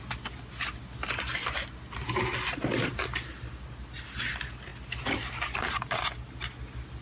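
Plastic blister packs of small figurines being handled: scattered crinkles, clicks and taps of stiff packaging, loudest a little after five and a half seconds in.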